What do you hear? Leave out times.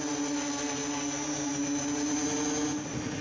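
Hexacopter's six brushless outrunner motors (MTO 2830/1300) and propellers running in flight, a steady whining drone.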